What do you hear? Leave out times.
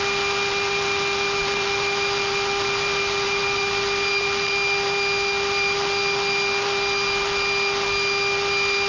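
CNC mill's RATTM 4.5 kW BT30 spindle running at high speed with a steady whine, over the hiss of a small end mill cutting metal.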